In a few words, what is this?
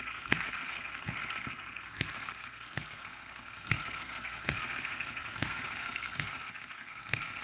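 model gas engine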